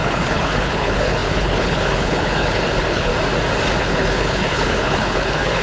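Steady rushing noise with a low hum underneath, the background of an indoor ice rink.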